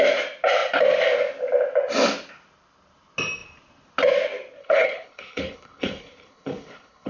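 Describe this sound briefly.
Metal spoon scraping a thick, wet paste out of a plastic measuring jug and tapping it into a glass jar. The scrapes and clinks come in a long irregular run, and a few of them leave a brief glassy ring.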